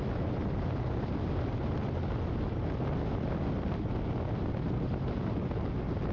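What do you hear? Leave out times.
Moto Guzzi Griso's V-twin engine running at a steady cruise, mixed with wind noise on the microphone.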